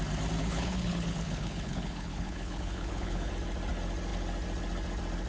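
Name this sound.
car engine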